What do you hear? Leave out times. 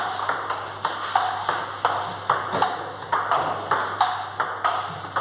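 Table tennis rally.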